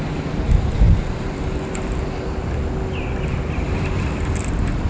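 Wind buffeting the microphone: a steady low rumble with stronger gusts about a second in.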